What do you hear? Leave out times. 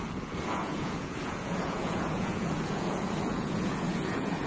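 Boeing 737-800's CFM56-7B turbofan engines at takeoff thrust as the jet climbs away after takeoff.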